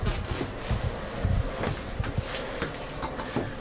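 Irregular low rumbling with scattered knocks and clicks as people move about in a cramped travel-trailer bathroom, with the camera close against them.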